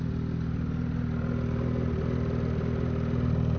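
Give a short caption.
Lynx Rave GLS snowmobile's Rotax 850 E-TEC Turbo R two-stroke twin idling steadily at about 1200 rpm.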